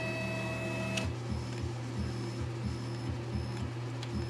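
Stepper motors of a Minitech desktop CNC jogging an axis slowly: a steady whine that stops with a click about a second in, then a run of short stop-start hums.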